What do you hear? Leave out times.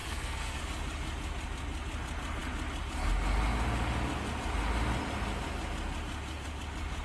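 Shacman dump truck's diesel engine running steadily as its hydraulic hoist raises the tipper bed to dump a load of river sand.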